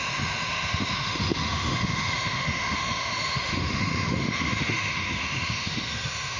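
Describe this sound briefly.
Twin jet engines of a Thai Smile Airbus A320 taxiing at low thrust: a steady whine with several held tones over a low, uneven rumble.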